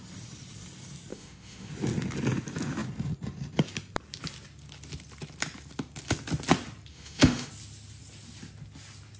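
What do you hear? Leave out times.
A cardboard shipping box being cut open with a folding utility knife and unpacked: packing tape tearing, cardboard flaps and plastic wrap crinkling, with many sharp clicks and knocks of handling.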